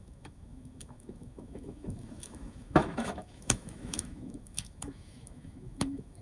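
Whisky glass tumbler set down on a wooden table: a short rustle of handling about two and a half seconds in, then a sharp knock, with a few lighter clicks and knocks after.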